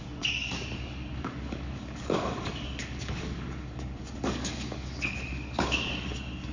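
Tennis ball struck by rackets in a doubles rally on an indoor hard court: four sharp hits about one and a half to two seconds apart, echoing in the hall, with a few short high squeaks between them.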